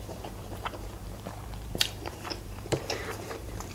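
A person eating instant noodles: slurping them in and chewing, with a few sharp mouth clicks, the loudest about two seconds in.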